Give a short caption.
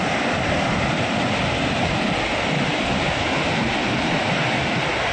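A river in flood after heavy rain, muddy water rushing through rapids: a steady, continuous rush of churning white water.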